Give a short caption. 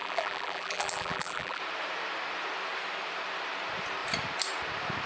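Scattered light metallic clicks and clinks of a hex key and steel parts being handled while set screws are tightened on a bar clamp, over a steady background whir.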